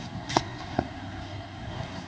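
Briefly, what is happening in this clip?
Pencil writing on notebook paper, faint, with a handful of sharp clicks as the point strikes the page, over a low steady hum.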